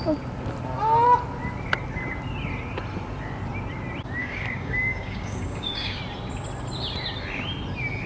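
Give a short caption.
Birds around a park lake.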